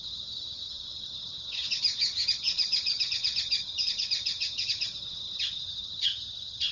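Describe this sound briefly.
A steady high insect drone under bird calls.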